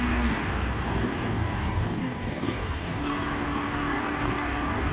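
Garbage truck's diesel engine running, a steady mechanical noise with a few faint steady tones.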